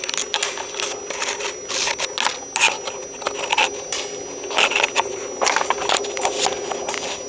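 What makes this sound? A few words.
clicks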